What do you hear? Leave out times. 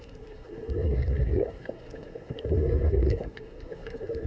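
A snorkeler breathing through a snorkel, heard muffled underwater.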